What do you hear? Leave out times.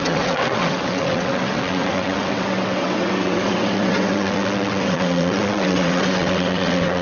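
Diesel engine of a tracked excavator running steadily, its pitch shifting a little as it works under load.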